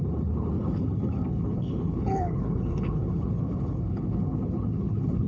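Steady low rumble of road and engine noise inside a moving car.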